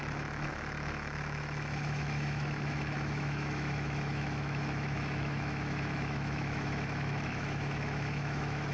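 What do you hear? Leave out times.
Kawasaki EN500 Vulcan's parallel-twin engine running steadily at cruising speed, heard from the bike itself, with steady wind rush over it.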